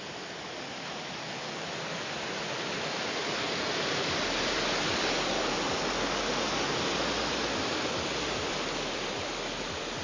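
Small waterfall rushing: a steady hiss of falling water that swells and then eases off. From about halfway in, low thuds sound under it.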